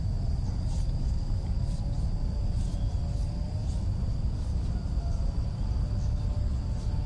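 Insects droning steadily at one high pitch over a low rumble, with a few faint ticks; it all cuts off suddenly near the end.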